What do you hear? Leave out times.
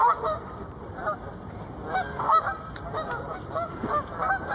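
Canada geese honking, many short calls from several birds overlapping at an irregular pace, some much louder than others.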